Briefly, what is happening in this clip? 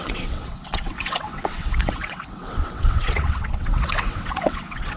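Stand-up paddleboard paddle strokes: the blade dipping and pulling through the water in quick, irregular splashes and drips, with low rumbles in between.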